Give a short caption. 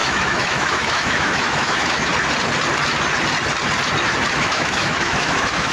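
Several power looms weaving saree cloth: a loud, continuous mechanical clatter of fast, even strokes that keeps up steadily throughout.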